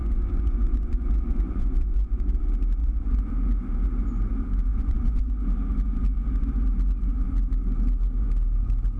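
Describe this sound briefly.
2003 Daihatsu Terios engine and road noise heard from inside the cabin on the move, a steady low rumble.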